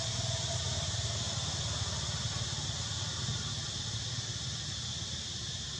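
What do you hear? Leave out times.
Steady outdoor background noise: an even high hiss over a low rumble.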